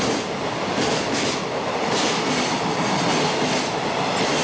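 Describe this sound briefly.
Long freight train running through a station at speed: a continuous rumble of wheels on rail, with a steady rhythmic clatter of wheel sets over the rail joints.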